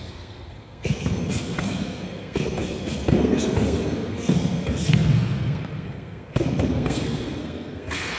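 Karate punches landing on a hand-held strike pad in quick combinations. Each blow is a sharp smack with a short echo from the sports hall.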